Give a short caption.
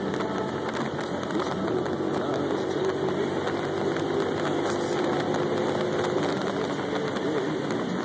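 Vehicle engine accelerating through the gears.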